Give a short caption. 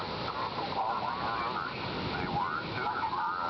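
Loud, steady rush of heavy storm-surge surf and wind on the microphone.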